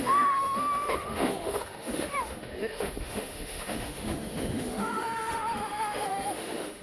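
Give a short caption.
Plastic snow saucer sliding over packed snow with wind rushing on the microphone.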